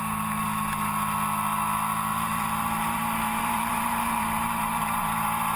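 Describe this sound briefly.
Triumph Daytona 675's inline three-cylinder engine with an Arrow exhaust, recorded onboard at track speed. It runs high.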